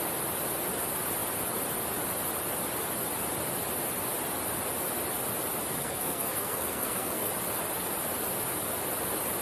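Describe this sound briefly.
Steady rushing of a small waterfall spilling over rocks into a forest pool, an even, unbroken wash of water sound.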